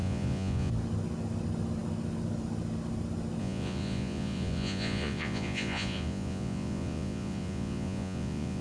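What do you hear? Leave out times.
Steady low mechanical hum.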